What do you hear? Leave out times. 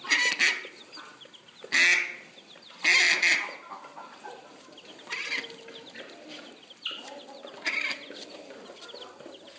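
Poultry calling in a straw-bedded pen.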